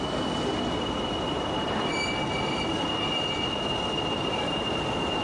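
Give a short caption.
Class 20 diesel-electric locomotive approaching slowly, its engine running with a steady high whistle that slowly falls in pitch over the dense running noise.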